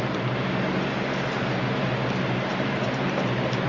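Steady workshop room noise: an even hiss with a low, steady hum, like a running air-conditioning unit.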